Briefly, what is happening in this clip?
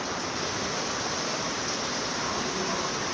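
Rain falling steadily at night, an even hiss that neither builds nor lets up.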